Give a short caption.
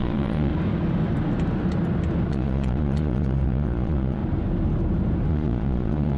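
Steady road noise of a car driving at speed, heard from inside the cabin: a continuous low rumble of tyres and engine, with occasional faint light ticks.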